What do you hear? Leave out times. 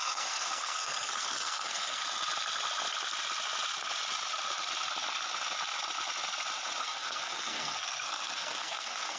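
Water gushing steadily from the discharge pipe of a 30 HP, 20-stage V6 submersible pump and splashing onto the ground.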